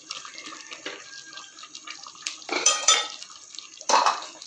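Spatula stirring a chunky stew in a stainless steel pot: liquid sloshing, with the utensil scraping and knocking against the pot and two louder clattering bursts about three seconds in.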